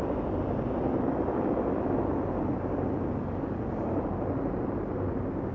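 Deep, steady rumble of a hydrogen bomb explosion, easing slightly toward the end.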